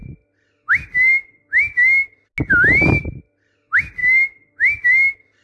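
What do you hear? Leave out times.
A person whistling training phrases for parrots to copy. It starts with short rising chirps in twos and threes, moves to quick runs of rising notes.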